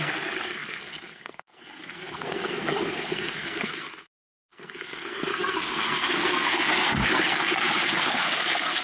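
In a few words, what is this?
ambience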